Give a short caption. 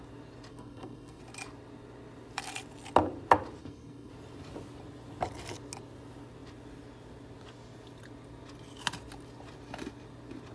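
Freezer frost being bitten and chewed: scattered crisp crunches.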